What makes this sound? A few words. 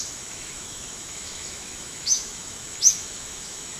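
bird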